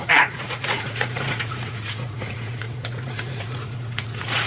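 Shredded paper filler and a gold foil pouch rustling and crinkling as they are handled, in scattered soft crackles with a short louder rustle just after the start and another near the end, over a steady low hum.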